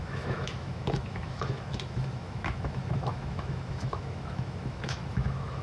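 Plastic pry tools clicking and tapping against a laptop's battery connector and the battery casing: scattered small ticks, the sharpest about five seconds in.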